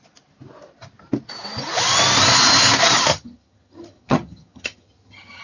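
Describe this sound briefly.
Cordless impact driver driving screws into a pine board: four spells of motor whine and rapid hammering.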